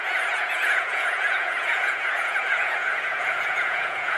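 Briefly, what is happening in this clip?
Crested auklet colony: thousands of birds, perched and wheeling overhead, calling in a dense, unbroken chorus of overlapping calls at a steady level, heard at medium-close range.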